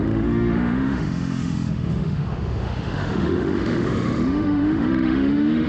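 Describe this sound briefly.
Motocross bike engine under hard riding, its pitch repeatedly climbing and falling back as it accelerates and eases off.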